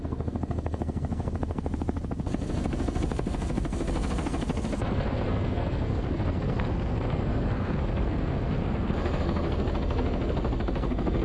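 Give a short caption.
Helicopter rotor and engine noise heard from inside the cabin with the door open: a rapid, even beating of the blades over a dense, steady rush of noise.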